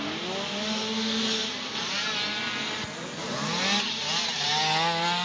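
Dirt bike engines revving as the bikes accelerate out of a corner on a dirt track, several engine notes overlapping and climbing in pitch. The nearest bike is loudest from about three and a half seconds in, its revs rising, then the sound drops away abruptly near the end.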